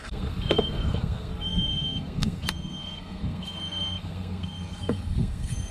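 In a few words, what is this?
trolling motor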